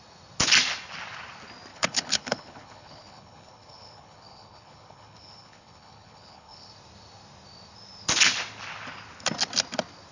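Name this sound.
rifle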